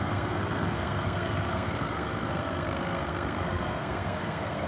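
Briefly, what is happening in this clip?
Diesel-fired forced-air burner running, its blower fan and flame giving a steady rushing noise over a constant hum.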